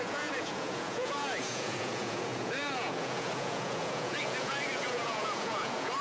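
Dirt-track sportsman race cars' engines running hard as the field goes by: a dense, continuous, loud sound with short rising-and-falling pitch sweeps as cars pass.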